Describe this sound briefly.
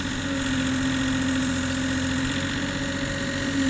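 Yanmar B32 mini excavator's diesel engine running steadily as it digs.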